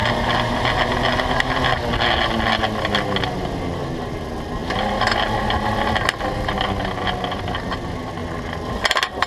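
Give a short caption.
ATV engine running under way, its pitch rising and falling with the throttle.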